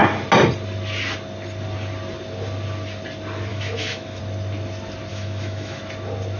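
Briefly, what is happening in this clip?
Kitchenware clattering on a countertop.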